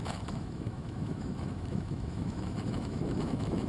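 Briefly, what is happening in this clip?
Steady low rumble of wind and road vibration on a handlebar-mounted action camera as a bicycle rides over wet pavement.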